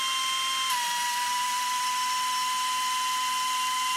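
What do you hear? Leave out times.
Air-powered die grinder with a cutoff wheel running at speed: a loud, steady high whine with an air hiss.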